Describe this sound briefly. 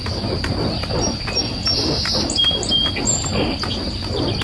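Early-morning field ambience.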